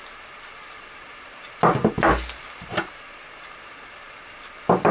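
Cast-iron Schuerhoff sad iron being set down on wooden boards: two heavy knocks about two seconds in, the second with a dull thud, a lighter knock a moment later, and two quick knocks near the end.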